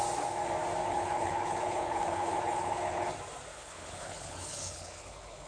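Craftsman belt sander running steadily with a cast-iron lathe carriage part pressed against the belt, sanding down a worn low spot in its machined surface. The sound cuts off about three seconds in, leaving a quieter sound with a faint falling tone as it winds down.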